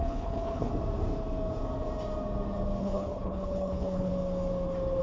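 Bombardier/Alstom class 422 S-Bahn electric multiple unit at a station platform: a steady electrical whine slowly falling in pitch over a low rumble, with a lower hum joining about one and a half seconds in and fading near the end.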